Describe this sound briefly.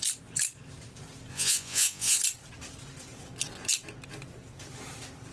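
Metal-bodied Sicilian double-action out-the-front knife, its blade repeatedly firing out and snapping back in on the front sliding button: sharp metallic clicks, often in quick pairs or clusters.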